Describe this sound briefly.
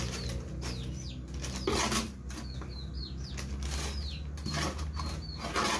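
Small birds chirping over and over in short, quick downward notes, with a few loud rustling, scraping noises in between.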